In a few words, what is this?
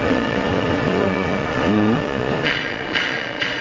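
milling machine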